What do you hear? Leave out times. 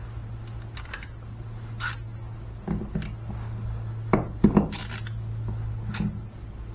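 Metal hand tools and small parts clinking and tapping against each other and on a Simson moped engine being taken apart.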